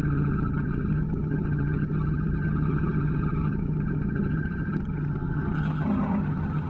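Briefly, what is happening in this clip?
Kawasaki KVF650 ATV's V-twin engine running steadily while riding.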